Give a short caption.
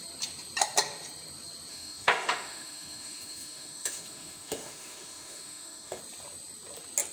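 Metal spoon clinking and scraping against a steel cooking pot while a runny chutney is stirred: about eight separate clinks.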